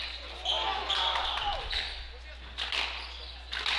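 A squash rally: sharp knocks of the ball off racquets and court walls, the clearest about three seconds in and twice just before the end, with shoes squeaking on the wooden floor and voices from the crowd.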